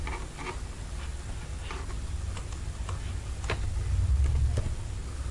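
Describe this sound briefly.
Irregular light clicks from typing and clicking at a computer.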